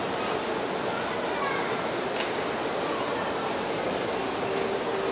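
Skis sliding and scraping steadily over groomed snow, an even rushing hiss, with faint voices of other people in the background.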